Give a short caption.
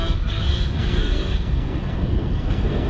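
Dirt bike engine running under way, its pitch rising and falling with throttle and gear changes, over a steady rumble of wind on the microphone.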